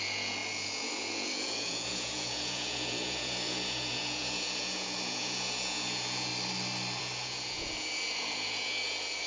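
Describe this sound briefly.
Corded electric car polisher running steadily with a foam cutting pad and compound on a flat painted door panel, at about half speed.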